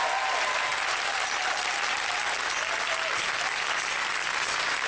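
Studio audience applauding, with a few whoops and cheers, as a band is introduced.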